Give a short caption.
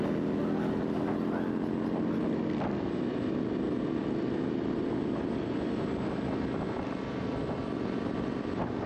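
Motorcycle engines running at road speed, their pitch drifting up and down with the throttle, over a steady rush of noise.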